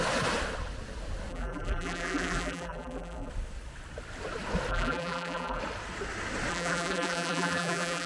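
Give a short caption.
Small, calm sea waves breaking on a sandy beach and washing back.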